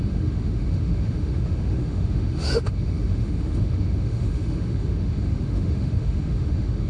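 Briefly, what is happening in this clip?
Steady low cabin rumble of an Airbus A320-family airliner's engines and rushing air during its descent to land.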